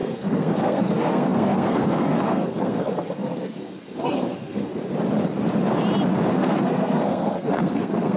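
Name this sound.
wind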